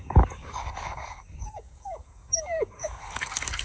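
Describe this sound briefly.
Retriever puppy whimpering.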